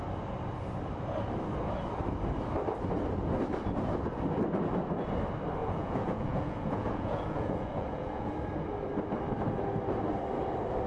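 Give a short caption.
JR East E721-series electric train heard from inside the car, running with wheel and rail clatter while its VVVF inverter motor whine slides down in pitch as it brakes, slowing for a station.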